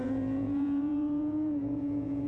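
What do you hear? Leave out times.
BMW S1000RR inline-four race bike engine at high revs, heard from on board, its pitch climbing and falling through the corners.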